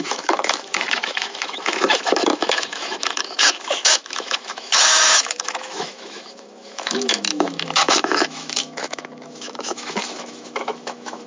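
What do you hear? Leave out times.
Short spurts of a cordless power tool running fasteners.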